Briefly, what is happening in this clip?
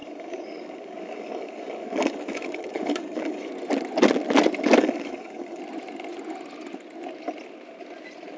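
Mountain bike riding over a dirt trail, heard through an action camera's microphone: a steady rumble of tyres and rattling bike parts.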